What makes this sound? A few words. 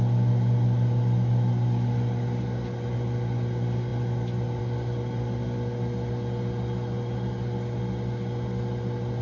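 potter's wheel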